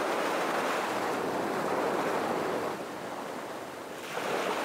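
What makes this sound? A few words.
waves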